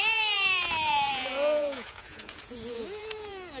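Balloon whistles squealing, several at once, in long wavering wails that slide up and down in pitch, one falling steadily over the first two seconds, then shorter rising-and-falling wails near the end.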